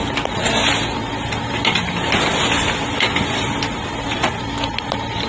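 A handful of light, irregular clicks and taps over quiet room tone, the sharpest about four and a half seconds in.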